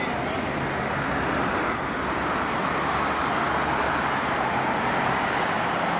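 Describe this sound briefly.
Steady road traffic, cars passing on the street with tyre and engine noise.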